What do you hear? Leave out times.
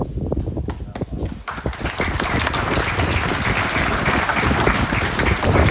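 Audience applauding.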